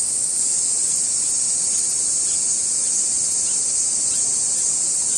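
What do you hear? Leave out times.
A chorus of cicadas in one continuous, high-pitched drone that holds steady without pauses.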